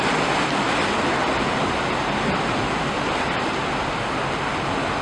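Steady wash of sea water and surf.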